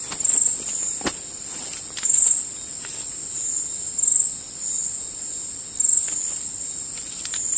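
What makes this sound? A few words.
insects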